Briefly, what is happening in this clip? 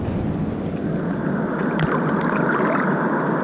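Ocean water lapping and sloshing against a surfboard, picked up close by a GoPro riding just above the water.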